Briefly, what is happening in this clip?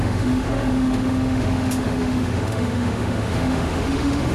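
Bus engine running under way, heard from inside the cab.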